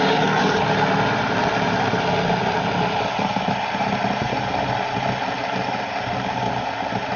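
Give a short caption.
Fidget spinner whirring as it spins balanced on a bottle top, a steady mechanical hum that slowly fades as the spin winds down.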